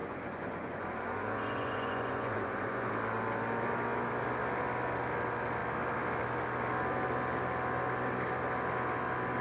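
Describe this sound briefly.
Polaris Mustang snowmobile's JLO two-stroke engine under throttle while riding.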